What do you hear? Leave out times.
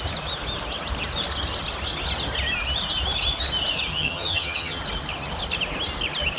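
Many songbirds singing at once: a dense, overlapping chorus of short high chirps and trills.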